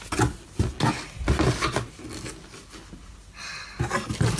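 Handling noises: scattered light clicks and a soft rustle as small plastic toy figures are picked up and moved about.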